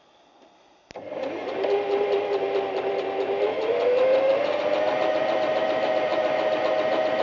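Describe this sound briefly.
Bernette 05 Academy mechanical sewing machine stitching a narrow lightning (stretch) stitch through jersey.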